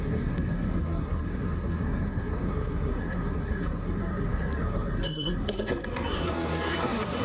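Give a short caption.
Interior running noise of a passenger train: a steady low rumble with a high, steady whine.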